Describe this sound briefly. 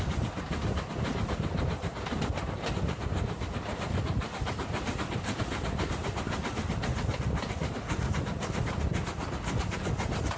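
LNER B12 4-6-0 steam locomotive No. 8572 running at speed, heard from a carriage window just behind it: a continuous rapid, rhythmic chuffing and clatter of exhaust and wheels over the rails, over a heavy rumble of wind and running gear.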